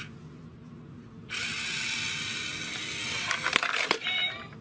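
Toy cat coin bank at work: its small motor whirs steadily for about two seconds as the paw takes the coin, then a few sharp clicks near the end as the coin goes in and the lid closes.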